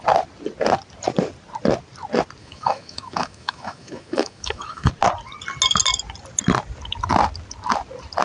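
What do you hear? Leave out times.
A person biting into a brittle, crunchy piece right at a close microphone and chewing it.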